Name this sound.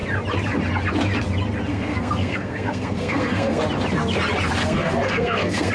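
chickens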